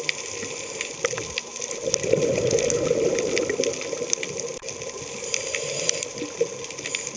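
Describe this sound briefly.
Scuba diver breathing through a regulator underwater.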